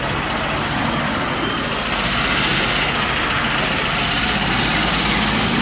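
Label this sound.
tractor engine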